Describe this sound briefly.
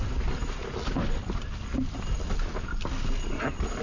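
Yeti SB150 full-suspension mountain bike riding a dirt trail: tyres rolling over the ground and the bike rattling, with many sharp, irregular knocks and clicks over a steady low rumble.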